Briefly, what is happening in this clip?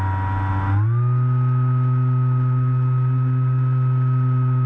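RC plane's motor and propeller running steadily, heard from a camera mounted on the plane.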